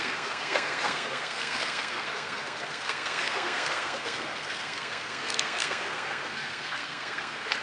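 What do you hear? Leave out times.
Steady wash of sea waves with wind, broken by a few short splashes.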